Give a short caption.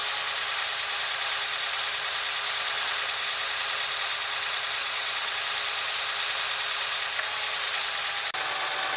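An engine running steadily at idle.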